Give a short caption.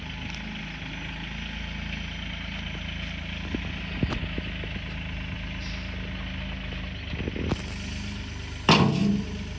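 Komatsu WA30-6 compact wheel loader's diesel engine idling steadily.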